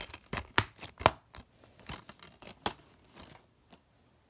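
Black plastic DVD case being handled: a string of sharp plastic clicks and taps with light rustling, loudest in the first second and a half, with a few fainter clicks after.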